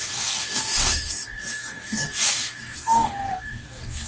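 Dog snuffling and sniffing right up against the microphone in a series of short breathy rushes, with a brief falling whine about three seconds in.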